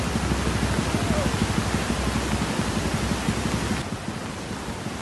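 Rushing muddy floodwater: a steady, dense hiss of flowing water. About four seconds in it becomes a little quieter and duller.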